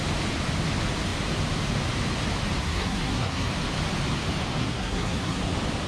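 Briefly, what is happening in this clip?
Waterfall plunging into a rock pool: a steady, loud rush of falling water.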